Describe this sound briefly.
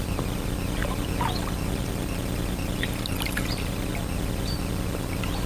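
Kayak paddling: water trickling and dripping off the paddle blades in small scattered splashes.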